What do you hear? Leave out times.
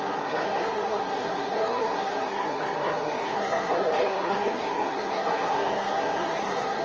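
A pack of radio-controlled stadium trucks racing on an indoor track: a steady layered whine of several motors rising and falling as they speed up and slow for corners.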